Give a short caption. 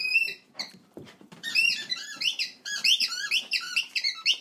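Doberman chewing a pink rubber squeaky ball and making it squeak.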